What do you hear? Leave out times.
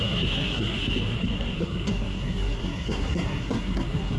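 British Rail Class 720 Aventra electric multiple unit moving along the platform: steady wheel and running rumble.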